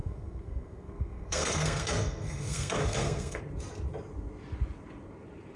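Kitchen food-preparation handling sounds: about one and a half seconds in, a run of scraping and rustling with a few light knocks, which fades out, and a short louder burst near the end before the sound cuts off.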